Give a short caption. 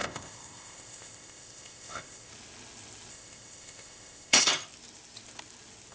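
A hot frying pan sizzling steadily.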